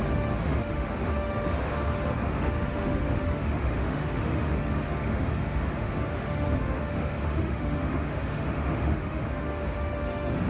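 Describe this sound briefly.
Interior running sound of a JR East 211-series 0-subseries electric multiple unit: a steady rumble of wheels on rail and the car body, with a faint steady whine from the traction motors and gearing.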